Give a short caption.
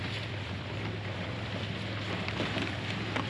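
Can-Am side-by-side engine running steadily while the vehicle drives over rocky ground, with wind on the microphone and scattered knocks.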